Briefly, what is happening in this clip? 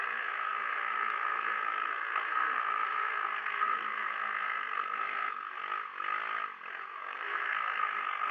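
Kartcross buggy's engine running and revving up and down as it drives through shallow water and mud, heard thin with almost no bass from the onboard camera.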